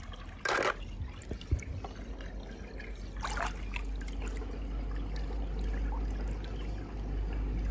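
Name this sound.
water splash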